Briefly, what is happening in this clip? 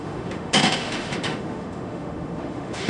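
Kitchen utensils knocking and scraping against a wok and dishes: a few short knocks.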